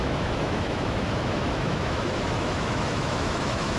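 Mountain stream rushing steadily down rock slabs in a small cascade.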